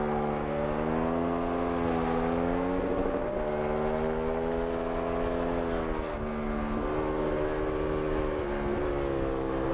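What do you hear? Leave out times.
Aprilia Tuono 1000R's V-twin engine pulling hard from onboard, its note climbing and falling as the throttle works through the bends. Several brief dips break the note, with wind rush on the microphone underneath.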